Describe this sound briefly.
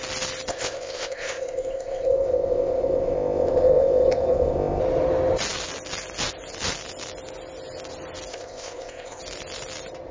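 Vacuum cleaner running steadily, a constant motor tone under a rushing hiss of air.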